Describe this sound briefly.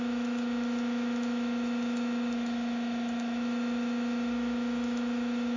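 Steady hum of the Armfield extended tube heat exchanger's running hot-water pump motor. Over it come a string of faint clicks, about a dozen, as the cold water flow setting is stepped up click by click.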